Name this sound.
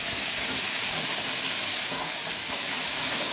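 machine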